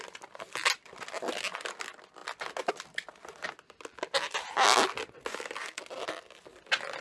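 A 260 latex modelling balloon being twisted and worked between the hands: irregular rubbery rubbing and squeaks, loudest about five seconds in.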